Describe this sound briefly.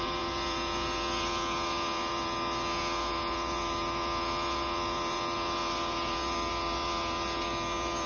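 Airbrush compressor running with a steady electric buzz, with a faint hiss of air from the airbrush as it sprays.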